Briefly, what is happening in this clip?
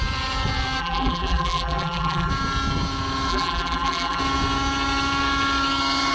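Thunder Tiger Raptor 50 Titan nitro RC helicopter flying, its glow engine and rotor whine running steadily and shifting up and down in pitch a few times as it manoeuvres. Wind gusts rumble on the microphone.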